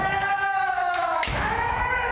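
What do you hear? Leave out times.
Kendo sparring.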